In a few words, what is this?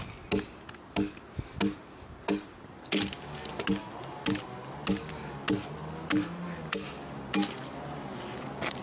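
axe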